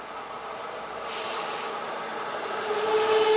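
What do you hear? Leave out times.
SA134 diesel railbus running into a station platform.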